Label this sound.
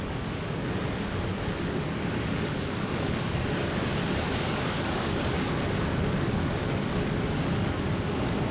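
ocean waves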